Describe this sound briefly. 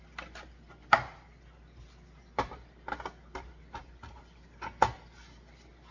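Plastic clicks and knocks from the parts of a LetPot Air hydroponic garden being handled as its light pole is fitted into the base and the light panel is attached. The knocks come singly and irregularly.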